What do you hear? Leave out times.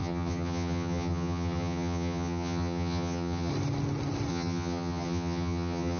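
Egg frying in oil in a nonstick pan, sizzling steadily while a plastic slotted spatula scrapes and breaks it up. Under it runs a steady low hum from the induction cooktop.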